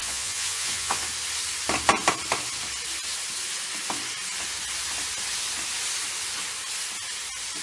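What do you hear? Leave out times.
Grated coconut and melted jaggery sizzling in a pan as they are stirred, with the spatula now and then knocking sharply against the pan, several times in quick clusters.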